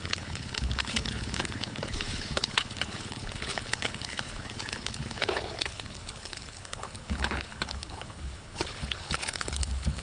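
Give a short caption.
Hot oil in a wok deep-frying battered baby frogs: a steady sizzle with many sharp crackles and pops.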